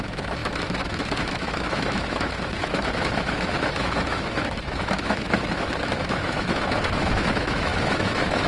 St Pierre le Moûtier, N7, Rain and thunderstorm
France, rain, thunderstorm, car, road traffic, binaural
France, 20 May 2011